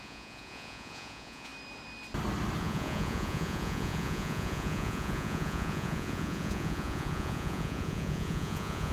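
A quieter stretch with a steady high tone, then from about two seconds in a loud, steady rushing noise of a fire hose stream playing on a burning building, with a steady low drone under it.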